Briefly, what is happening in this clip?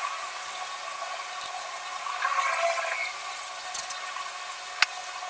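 Soft graphite pencil scratching and shading on sketchbook paper.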